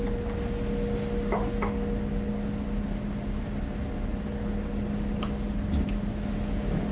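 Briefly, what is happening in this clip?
Steady mechanical hum of commercial kitchen equipment, a low drone with a held tone.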